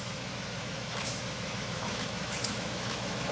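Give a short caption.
EMD SW1500 diesel switcher hauling freight cars approaches and passes.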